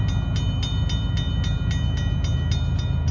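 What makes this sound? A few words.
crossing bell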